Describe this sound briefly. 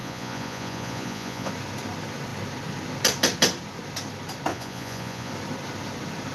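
A cooking utensil knocking against a stainless steel pot.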